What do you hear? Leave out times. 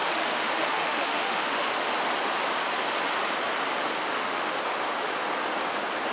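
Small surf breaking and washing onto the beach.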